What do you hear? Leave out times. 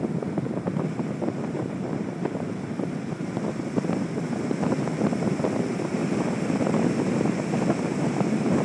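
Wind buffeting the microphone of a camera on a moving car, a steady rushing noise that swells and eases a little.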